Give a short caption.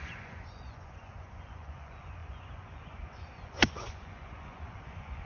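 Outdoor ambience of birds singing over a low steady rumble.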